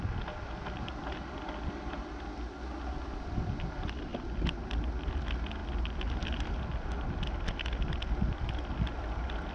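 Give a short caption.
Wind buffeting the microphone of a camera on a moving bicycle, a steady low rumble, with the tyres rolling on asphalt and scattered light ticks and rattles from the bike.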